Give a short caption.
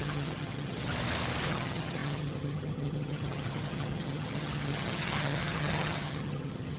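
Distant low rumble of a Japan Airlines Boeing 787-8's GEnx turbofan engines as the airliner climbs away after takeoff.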